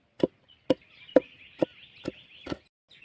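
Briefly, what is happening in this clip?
A broad cleaver-like kitchen knife chopping garlic cloves on a wooden cutting board.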